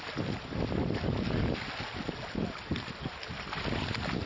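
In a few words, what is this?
river water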